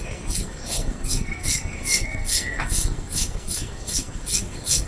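Scissors snipping through a thick ponytail of long hair, short snips repeating about three times a second.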